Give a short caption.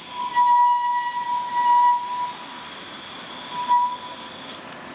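Breda articulated light-rail car rolling slowly through a tight curve.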